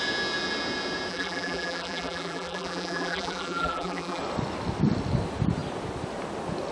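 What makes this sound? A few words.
RC airplane motor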